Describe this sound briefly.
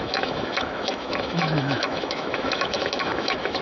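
Mountain bike rolling over a gravel path: steady tyre noise on loose grit, broken by many quick, irregular clicks and rattles of stones and the bike.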